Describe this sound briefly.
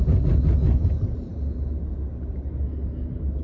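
Road and tyre rumble heard from inside a moving car: a low, steady drone.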